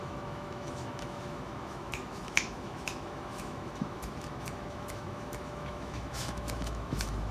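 Puppies scuffling and playing on a blanket: scattered light clicks and taps, the sharpest about two seconds in, over a faint steady hum, with a low rumble of movement building near the end.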